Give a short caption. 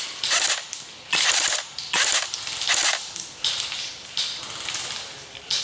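AK-pattern airsoft rifle firing.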